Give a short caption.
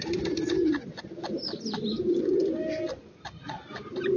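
Low bird cooing, wavering in pitch and repeating without pause, with short high chirps now and then and scattered scratchy clicks.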